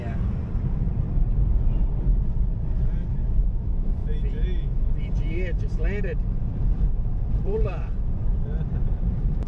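Steady low wind and road rumble from a car moving at speed with a window open. Faint voices talk in the second half.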